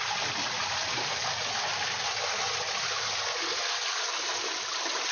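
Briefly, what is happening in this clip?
Water pouring from a rock outlet and splashing down over wet rock, a steady hiss of falling water close to the microphone.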